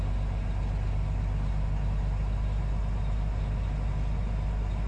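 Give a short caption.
Semi-truck's diesel engine running steadily as the truck drives, heard inside the cab as a constant low drone, with an even hiss of road and wind noise over it.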